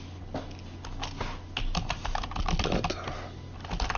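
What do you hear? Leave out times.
Computer keyboard keys clicking in quick, irregular runs as code is typed, over a steady low electrical hum.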